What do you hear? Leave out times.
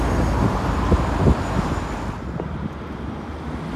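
Outdoor road traffic noise: a steady wash of passing cars and other vehicles on a city road.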